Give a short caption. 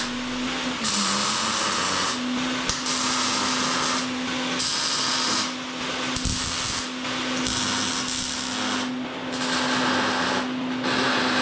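Bauer electric grinder whining at full speed as it grinds steel.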